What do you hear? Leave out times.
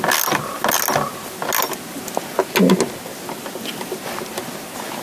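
Hand ratchet being worked in short back-and-forth strokes, the pawl clicking in two runs of about five strokes with a pause between, as it drives in the screws of the engine air filter housing cover.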